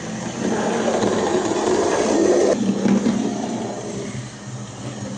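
Model railway locomotive running along the track, a steady motor-and-wheel rumble that grows louder and then cuts off abruptly about three seconds in. A single sharp knock follows just after.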